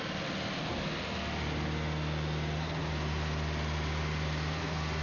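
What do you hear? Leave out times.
Putzmeister TK70 trailer concrete pump running steadily through a water pressure test: a diesel engine's steady drone with water splashing and churning in the hopper.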